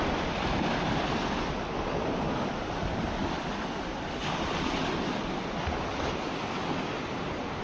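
Ocean surf breaking on the shore in a steady wash, with wind rumbling against the microphone.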